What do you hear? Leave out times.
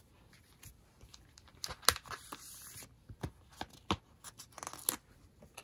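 Close-up paper handling: planner pages turning and stickers being peeled off and pressed down, heard as short crisp rustles, taps and peeling sounds in irregular bursts with quiet stretches between.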